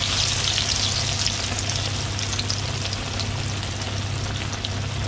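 Panko-crumbed cod fillets deep-frying in canola oil at about 180 °C in a wok: a dense sizzle with many small crackles, loudest just after the second fillet goes into the oil and easing slightly after a couple of seconds.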